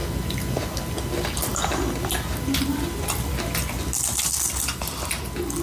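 Close-up eating sounds: wet chewing and smacking with crisp crunches of taco salad with Flamin' Hot Doritos. The crunching is loudest about three and a half seconds in.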